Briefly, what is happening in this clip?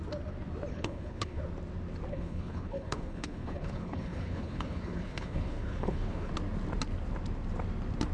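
Walking on a paved street.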